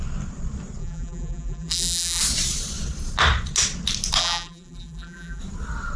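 Aluminium drink can opened by its ring-pull. A hiss of escaping gas starts suddenly about one and a half seconds in and lasts about a second, then four or five sharp metallic clicks come as the tab is levered.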